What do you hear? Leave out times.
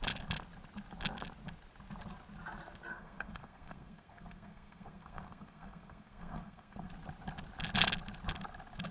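Mountain bike riding over loose rocky ground: tyres crunching on stones and the bike rattling, with sharp knocks over bumps.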